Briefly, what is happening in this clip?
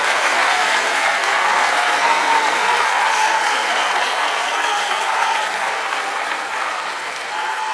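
Concert audience applauding, with scattered shouted cheers and whistles through the clapping.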